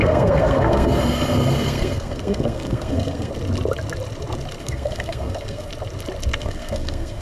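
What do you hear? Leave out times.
Scuba diver breathing through a regulator underwater.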